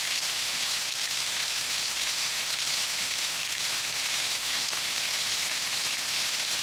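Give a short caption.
Steady rain falling: an even, dense hiss of many drops, with now and then a single sharper drop tick standing out.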